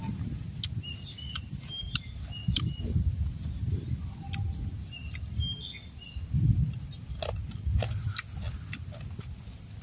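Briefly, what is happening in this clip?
A low, uneven rumble and scattered small clicks close to the microphone, with short high bird chirps several times in the background.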